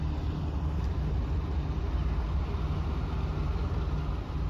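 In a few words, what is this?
diesel locomotive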